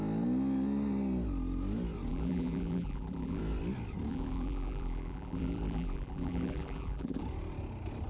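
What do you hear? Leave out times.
A motor vehicle engine running and revving, its pitch rising and falling again and again.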